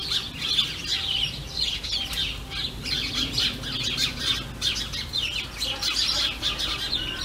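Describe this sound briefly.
A busy, continuous chorus of many small songbirds chirping and twittering, with no pause, over a faint low rumble.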